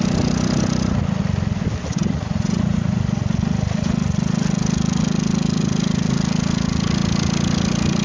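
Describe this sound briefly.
Small motorcycle engine running under way, heard from the rider's seat.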